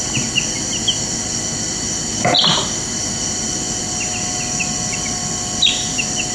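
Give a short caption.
Week-old Brahman chicks peeping softly and sporadically.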